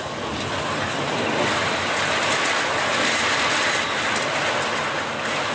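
Typhoon wind and heavy rain beating on a window, heard from indoors as a steady rushing noise that swells about halfway through.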